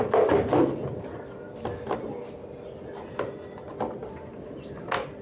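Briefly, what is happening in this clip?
Hard plastic clicks and knocks as the washing machine's replacement control module, in its black plastic case, is handled and pressed into the plastic control panel.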